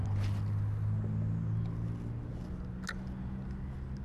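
An engine running steadily, a low even hum, with a single sharp click about three seconds in.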